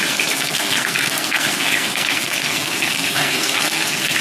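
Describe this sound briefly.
Battered razorfish pieces deep-frying in a pot of hot oil.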